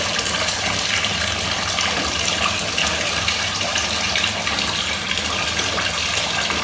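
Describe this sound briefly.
Water running from the tap into a bathtub.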